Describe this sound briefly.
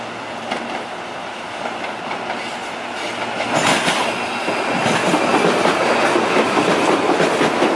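Electric commuter train passing close by.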